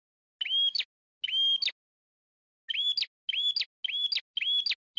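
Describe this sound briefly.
Prinia (prenjak) calling.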